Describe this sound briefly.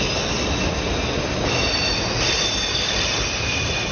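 Freight train of autorack cars rolling past: a steady rumble of steel wheels on the rails, with thin high-pitched wheel squeal coming and going through the first two-thirds.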